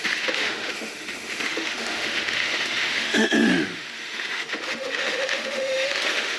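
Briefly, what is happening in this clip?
Mountain bike rolling down a dirt singletrack: tyres crunching over dirt and rock, with rattles and knocks from the bike. A thin, wavering squeal comes from the front disc brake, whose pads are dragging on the rotor.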